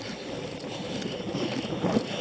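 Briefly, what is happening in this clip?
Cyclocross bike ridden over bumpy grass, heard from a camera mounted on the handlebars: a continuous rumble of the tyres on turf with many small knocks and rattles as the bike jolts over the uneven ground, plus wind on the microphone.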